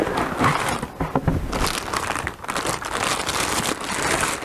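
Clear plastic packaging crinkling and rustling in the hands while a new aquarium water pump and its fittings are unwrapped, with many quick irregular crackles.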